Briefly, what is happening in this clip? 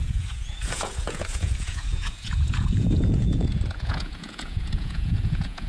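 Uneven low rumbling of wind or handling noise on the microphone.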